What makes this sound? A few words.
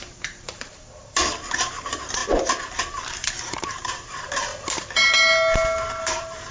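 frying oil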